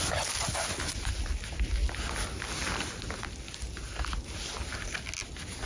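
Dogs play-wrestling in dry grass: faint rustling with a few short growl-like noises near the start, then quieter scattered rustles and small clicks.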